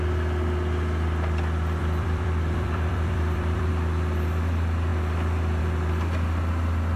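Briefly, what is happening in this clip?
Caterpillar 304C CR mini excavator's diesel engine running steadily as the machine crawls over a dirt mound.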